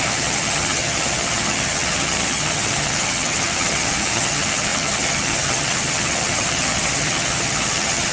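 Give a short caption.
Water rushing over the boulders of stream rapids: a steady roar of white water.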